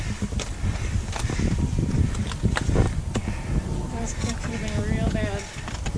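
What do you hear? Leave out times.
Wind rumbling on the microphone, with a person's voice coming through in a few brief snatches.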